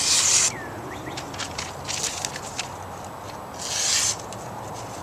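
Spyderco Paramilitary 2 folding knife blade (S30V steel, full flat grind) slicing through thin phone book paper: three cuts, each a short papery hiss. The clean slicing shows the edge is still sharp after chopping and batoning wood.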